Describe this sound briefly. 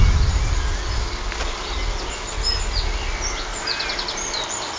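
Honey bees buzzing around an open nucleus hive while a brood frame covered in bees is handled.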